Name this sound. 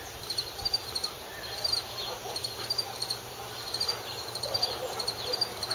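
insects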